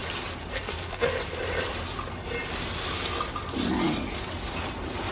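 Dried bread cubes poured from a metal bowl into a pot of simmering chicken stock, falling into the liquid with a continuous wet, splashy noise.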